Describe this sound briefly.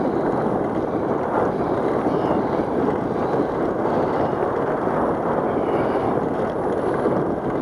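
Steady wind rush over the microphone of a camera riding on a moving bicycle.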